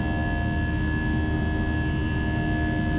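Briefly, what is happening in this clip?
Jet airliner's engines at climb power, heard inside the passenger cabin: a loud, steady low rumble with several steady held tones over it.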